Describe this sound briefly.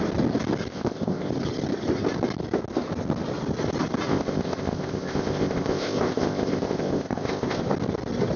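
S15 class steam locomotive No. 847 running along the line, heard close from beside its cab: a steady rush of wheels on the rails and the moving engine, with wind buffeting the microphone.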